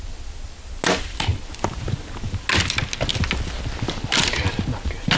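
A bow shot at a bull elk: one sharp, loud crack about a second in, then snapping dead branches and rustling brush as the bull crashes away.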